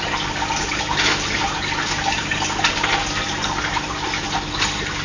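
Fish-tank water bubbling and trickling steadily with small drips, over a steady low hum from the tank's pump.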